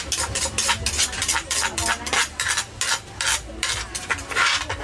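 A metal cooking utensil scraping and striking a pan in quick, even strokes, about four a second.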